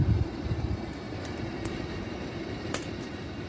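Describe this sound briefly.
Wood campfire burning: a steady hiss with irregular sharp pops and cracks from the burning wood.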